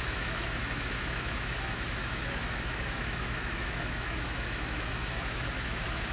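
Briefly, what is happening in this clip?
An engine running steadily at an even speed: a low hum under a constant hiss, with no revving.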